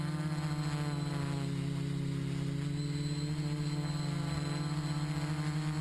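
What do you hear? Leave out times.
Motor of a radio-controlled FPV model running, heard through its onboard camera.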